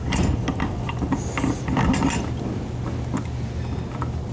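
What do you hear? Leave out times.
Irregular metal clinks and small knocks as the handle shaft and its bearing are fitted back into an API coupler body.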